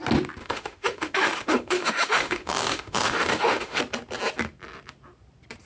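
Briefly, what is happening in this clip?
Hands gripping and rubbing a filled rubber balloon: irregular rubbery scratching and scraping.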